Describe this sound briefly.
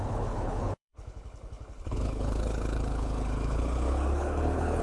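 Honda CT125's single-cylinder four-stroke engine running as the bike is ridden, with wind and tyre noise.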